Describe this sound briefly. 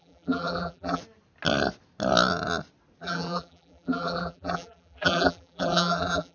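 Domestic pigs grunting: a run of about a dozen short grunts with brief pauses between them.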